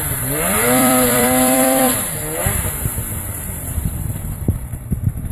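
Polaris snowmobile engine revving up to a held high pitch, then dropping back about two seconds in. After that the engine runs quieter under scattered crunches of footsteps in snow.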